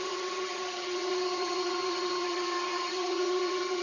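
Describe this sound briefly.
Table-mounted router running with a steady whine as a butcher block cutting board is fed into the bit to cut a finger groove.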